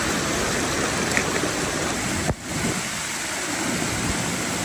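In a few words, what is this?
water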